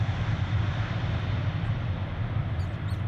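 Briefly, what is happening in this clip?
Boeing 747-400's four General Electric CF6-80C2 turbofans at takeoff thrust as the jet accelerates down the runway.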